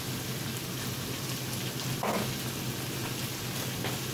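Corn, onion and red bell pepper frying in a skillet, a steady sizzle, with a brief sharp knock about two seconds in.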